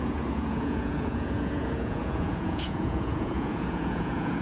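Heavy multi-axle dump truck's diesel engine running steadily as the truck moves, a low rumble throughout, with a short hiss about three seconds in.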